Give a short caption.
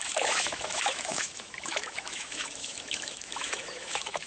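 A hooked carp thrashing and splashing at the water's surface in irregular bursts as it is played in to the bank and netted.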